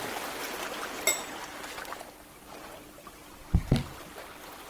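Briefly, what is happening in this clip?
Kitchen prep sounds: utensils tapping and clinking against dishes.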